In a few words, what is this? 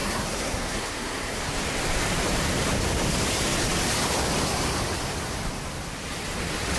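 ocean waves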